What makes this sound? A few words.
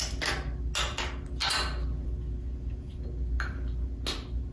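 torque wrench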